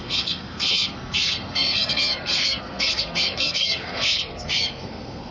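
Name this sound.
bird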